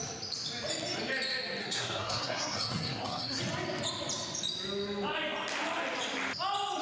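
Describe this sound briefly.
A basketball dribbled and bouncing on a hardwood gym floor, mixed with players' voices calling out, all echoing in a large gym.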